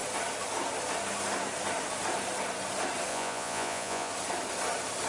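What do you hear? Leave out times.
Paint sprayer spraying paint onto a concrete block wall.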